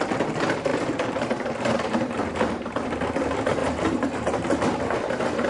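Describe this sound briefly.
Small casters of a wheeled wooden confessional cart rattling rapidly and continuously as it is pushed over brick paving.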